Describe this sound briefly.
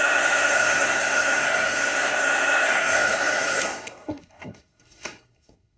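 Handheld craft heat tool blowing steadily, a fan rush with a high whine over it, drying wet ink on cardstock.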